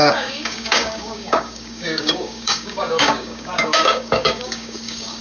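A spoon stirring soup in a large metal pot, knocking sharply against the pot about six times over the few seconds.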